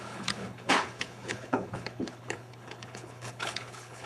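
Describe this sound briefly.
Scattered knocks and clicks of handling and movement in a small room, over a steady low hum.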